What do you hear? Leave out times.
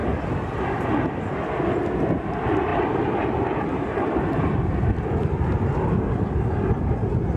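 Jet engines of a formation of military jets flying past at an airshow.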